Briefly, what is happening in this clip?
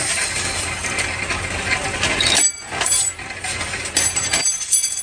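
Factory machinery running.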